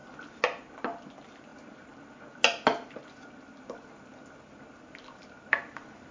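Wooden spoon stirring chicken pieces and sauce in a ceramic slow-cooker crock, knocking against the crock now and then: about seven irregular knocks, the loudest pair about two and a half seconds in.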